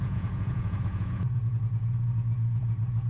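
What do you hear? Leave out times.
Polaris snowmobile engine running steadily while towing a loaded sled.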